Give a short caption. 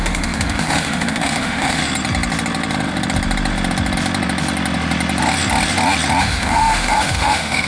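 Small two-stroke petrol engine of a 1/5-scale Technokit Junior RC car running as the car drives. It revs up and down.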